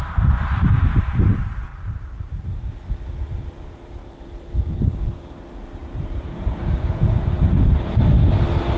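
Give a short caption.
Mercedes-Benz SL500's 4.7-litre V8 being driven past and accelerating.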